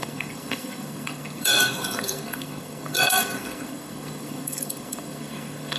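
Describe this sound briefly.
Metal spoon and fork scraping and clinking against a plate, gathering up the last rice.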